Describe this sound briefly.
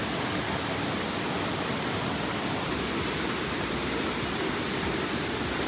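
Waterfall plunging into a pool.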